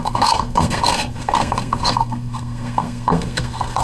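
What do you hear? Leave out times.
Plastic drain pump filter plug of a washing machine being twisted and unscrewed by hand: a run of short, irregular rasping scrapes of plastic turning in its housing, with a few sharper clicks.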